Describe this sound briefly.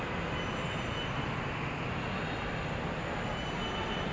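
Steady rumble of an MRT-3 train running through the station, with a faint high wheel squeal now and then.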